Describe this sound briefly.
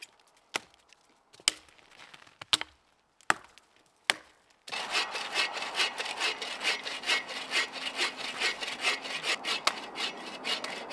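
Hatchet chopping dry dead wood: a long run of sharp, irregular knocks and cracks.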